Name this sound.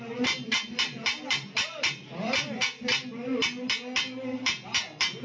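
drum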